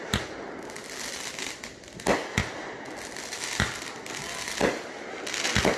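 Aerial fireworks going off: about eight sharp bangs at irregular intervals as shells launch and burst.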